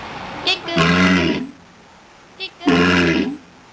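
A walrus giving two loud, low calls about two seconds apart, each about half a second long and led by a brief higher-pitched sound.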